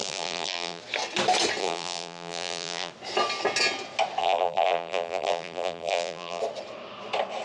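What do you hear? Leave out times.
Cordless 24-volt impact wrench hammering in repeated bursts.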